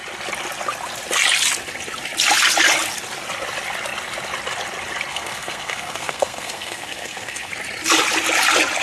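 A small stream trickling steadily over stones, with a metal ladle scooping and pouring water in louder splashy spells at about one and a half and two and a half seconds in and again near the end.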